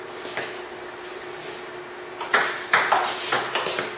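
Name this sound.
table tennis ball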